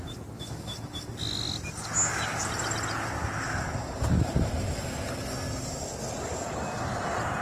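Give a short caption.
Electric radio-controlled model airplane flying high overhead.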